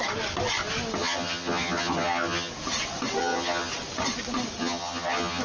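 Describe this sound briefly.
Fried rice sizzling on a flat iron griddle while two metal spatulas scrape and clack against the plate in quick, uneven strokes.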